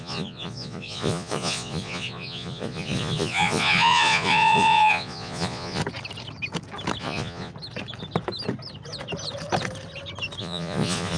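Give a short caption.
Baby chicks peeping continuously in a quick scatter of short, high chirps.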